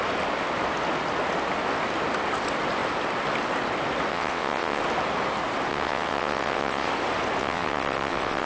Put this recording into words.
river, Stream sound, Zoom H2n MS+XY